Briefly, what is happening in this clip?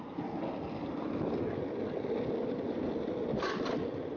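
Longboard wheels rolling over concrete pavement: a steady rumble.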